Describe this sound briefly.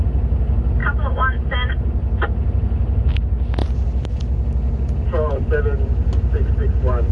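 Cat D11T bulldozer's diesel engine idling steadily, a low drone heard inside the cab while the machine is parked. Intermittent two-way radio chatter sounds over it.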